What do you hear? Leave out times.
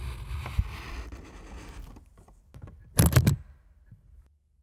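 Close-miked handling of a stiff handbag.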